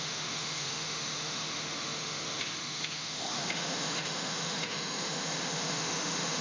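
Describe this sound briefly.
Vacuum stone lifter's pump running steadily with a strong hiss while its pad holds a stone block.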